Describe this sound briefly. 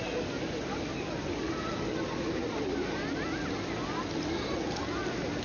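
Swimming-pool ambience: a steady rush of falling water from a pool cascade, with distant voices and chatter from other swimmers.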